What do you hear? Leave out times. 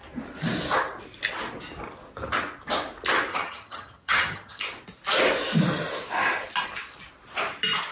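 Close-miked eating sounds: chewing and slurping food in a string of short, irregular mouth noises.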